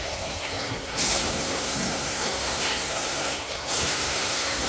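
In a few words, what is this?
spray gun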